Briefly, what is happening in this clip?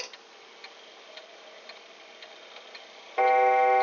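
Kienzle pendulum wall clock ticking softly.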